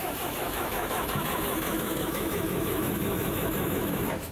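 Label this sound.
car engine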